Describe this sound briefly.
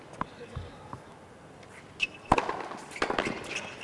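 Tennis balls struck by rackets during a point, several sharp pops.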